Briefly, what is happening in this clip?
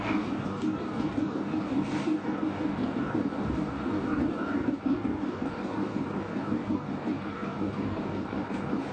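Milk vending machine dispensing milk into a glass bottle: its pump runs with a steady hum.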